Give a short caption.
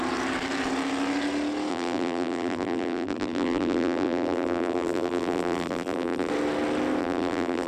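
Can-Am racing cars' engines, largely big Chevrolet V8s, accelerating hard: the pitch climbs and drops at each upshift, again and again as the cars go by.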